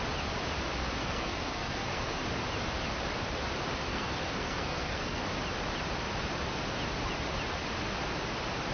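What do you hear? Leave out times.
Steady outdoor nature ambience: an even, unbroken rushing noise with no distinct calls or events.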